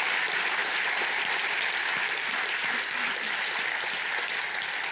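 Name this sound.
applause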